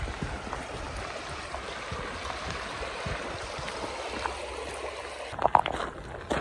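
Shallow, stony stream running steadily over rocks. Near the end it gives way to a few footsteps crunching on a gravel path.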